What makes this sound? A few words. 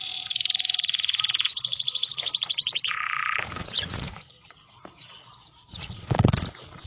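canary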